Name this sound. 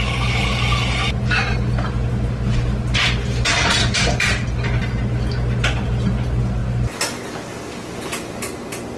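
kitchen tap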